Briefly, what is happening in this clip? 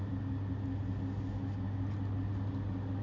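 Electric pottery wheel running with a steady low hum while wet stoneware clay is being centered by hand, with faint wet squishing from the clay and hands.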